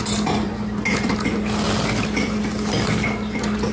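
Green-cheeked conure moving about in a stainless steel sink during its bath: irregular clicks and scrabbling of its claws and beak on the steel and a plastic water tub, with a few louder taps.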